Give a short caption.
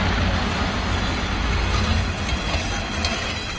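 KiHa 58 diesel railcar's DMH17 diesel engines idling.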